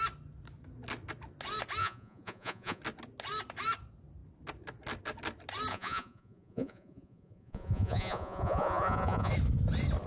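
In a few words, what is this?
mechanism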